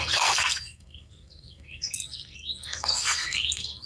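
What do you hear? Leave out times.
Water splashing as a small hooked fish is pulled out of a pond.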